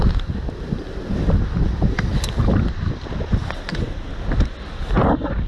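Wind buffeting the microphone in uneven gusts, with scattered light knocks and rustles from clothing and gear moving against the body-mounted camera.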